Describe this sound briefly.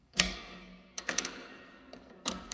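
Sharp knocks and taps, each trailing off in a long echo.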